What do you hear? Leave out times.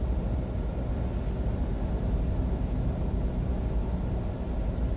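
Engine and road noise of a 1-ton refrigerated box truck cruising, heard steadily from inside the cab.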